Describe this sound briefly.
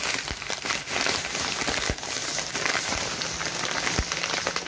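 Thin plastic carrier bags rustling and crinkling continuously as a hand rummages through them close to the microphone.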